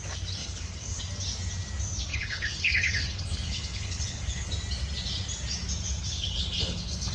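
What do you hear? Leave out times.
Outdoor ambience of insects chirring in a fast, high-pitched pulsing trill.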